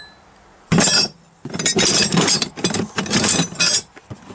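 Metal hand tools clinking and clattering in a tool chest as they are handled and rummaged through: a single ringing clink at the start, a loud clatter about a second in, then a couple of seconds of jumbled rattling that stops shortly before the end.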